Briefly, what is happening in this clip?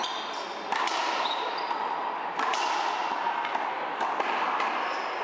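Racquetball rally.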